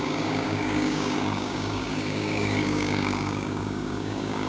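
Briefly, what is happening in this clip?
A pack of small-engine racing karts running hard in a race.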